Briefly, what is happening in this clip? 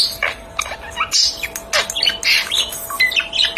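Budgerigar chattering: a fast, continuous run of short chirps and warbles.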